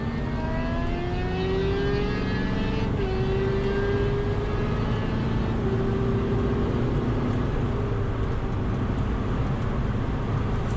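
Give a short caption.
Volkswagen Golf Mk5's 2.0 TDI four-cylinder diesel running hard at speed over steady road noise.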